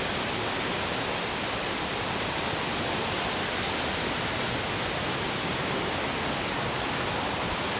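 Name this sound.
ambient noise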